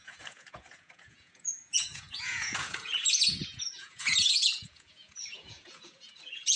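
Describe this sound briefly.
Diamond doves beating their wings in a wire cage as they are caught by hand, in repeated short flurries, with a few knocks among them.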